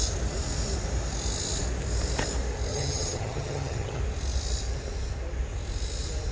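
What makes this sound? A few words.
insects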